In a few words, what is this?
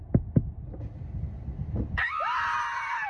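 knocking and screaming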